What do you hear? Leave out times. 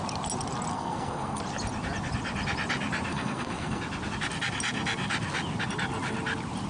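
A dog panting in quick, rhythmic breaths close to the microphone, out of breath from running.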